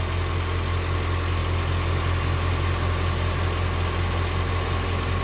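Farm tractor engine running steadily at low speed, a deep, even hum.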